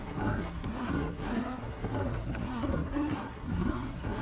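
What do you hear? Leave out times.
Wind buffeting the microphone of an action camera on a rowing boat, over water rushing and splashing along the hull. The noise swells and eases in a steady rhythm with the rowing strokes, with frequent short knocks from the oars and rigging.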